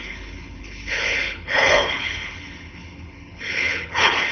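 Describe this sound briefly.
A man breathing hard in short, sharp bursts while straining to hold a most-muscular pose.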